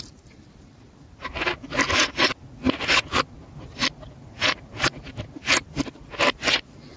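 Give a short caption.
Plastic Lego Technic parts being handled: many short, sharp clicks and snaps as bricks, pins and gears are worked on, with three longer scraping rattles in between.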